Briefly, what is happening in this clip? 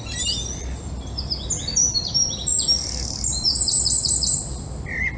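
Songbird singing in phrases of rapid high chirps and trills.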